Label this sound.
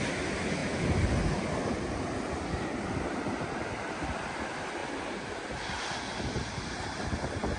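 ocean surf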